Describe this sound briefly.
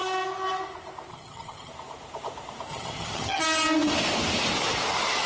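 A WAP-7 electric locomotive sounding its horn in a series of separate blasts as it approaches at speed, the last blast lower in pitch as it draws level.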